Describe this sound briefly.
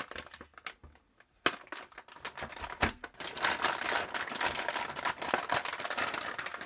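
Metallic anti-static bag crinkling and crackling as it is handled, its tape peeled and the bag opened. There are two long stretches of crinkling with a pause between them and a couple of sharp clicks in that pause.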